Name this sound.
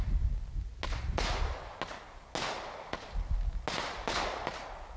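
firework barrage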